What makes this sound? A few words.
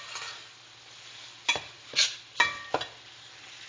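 stirring spoon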